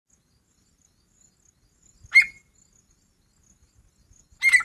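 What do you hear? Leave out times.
Grey francolin calling.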